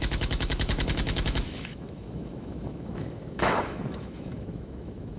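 An automatic weapon firing one burst of blanks lasting about two seconds, roughly eleven rounds a second, then a single sharp shot about two seconds later.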